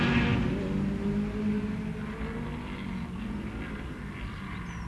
Scarborough UK - Scarborough Road Races 2017 ... classic superbikes ...
Cock o' the North Road Races ... Oliver's Mount ... Classic Racing Machines practice ...